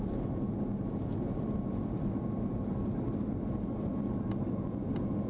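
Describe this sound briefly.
Airbus A330 airliner cabin noise on descent, heard at a window seat: a steady, loud rush of engine hum and airflow.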